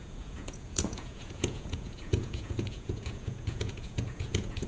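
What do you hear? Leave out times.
Small, irregular clicks and taps of a Seiko 5 automatic watch movement and its dial being handled and fitted into a metal movement holder.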